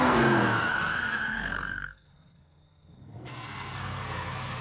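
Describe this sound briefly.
A car speeds by and brakes hard.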